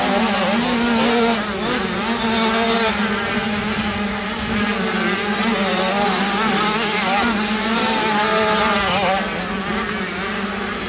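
Several 65cc two-stroke motocross bikes revving hard as they pass close by, their engine notes repeatedly rising and falling as the riders work the throttle. A steady low drone runs underneath, and there is a single low thump near the end.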